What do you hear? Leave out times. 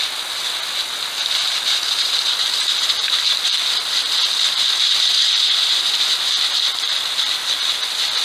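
Wild boars feeding in grass close by.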